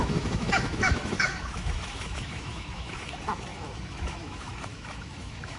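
Waterfowl calling at a pond: three short calls in quick succession about a second in, then a single fainter call a couple of seconds later.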